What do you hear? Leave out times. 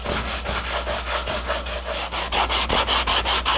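Sanding block rubbed back and forth over the edge of a wooden kayak paddle blade in quick, even strokes.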